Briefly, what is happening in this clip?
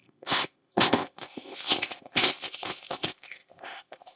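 Cardboard hobby box of trading cards being torn open and its plastic wrapping crinkled: a run of irregular tearing, rustling and crinkling sounds.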